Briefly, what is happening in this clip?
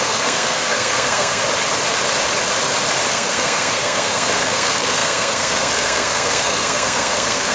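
Fountain water splashing steadily: several vertical jets falling back into the basin in an unbroken rush.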